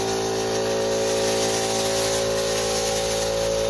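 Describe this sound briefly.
Siphon-feed air spray gun hissing in repeated bursts as grey paint is sprayed onto a wooden kitchen cabinet.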